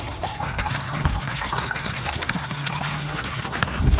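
Water trickling and splashing steadily into a garden pond as it is being filled, with a low steady hum underneath.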